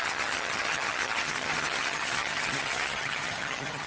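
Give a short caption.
A large audience applauding.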